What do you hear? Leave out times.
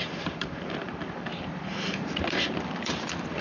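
Scattered light clicks and taps, about eight to ten at uneven spacing, as hands handle and seat a plastic backup camera housing on the roof edge of a trailer.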